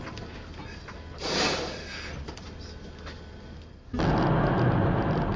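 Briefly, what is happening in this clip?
Steady road and engine noise inside a moving car, picked up by a dashcam.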